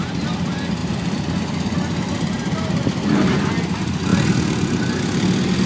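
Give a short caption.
People talking in the background, on and off, over a steady low outdoor hum.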